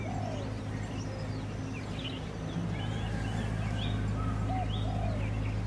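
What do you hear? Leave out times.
Background birdsong: several small birds giving short chirps and quick sweeping calls throughout, over a steady low hum.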